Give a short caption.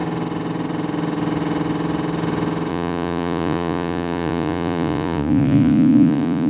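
LS3 376 cubic inch (6.2 L) V8 crate engine on a dyno, idling steadily.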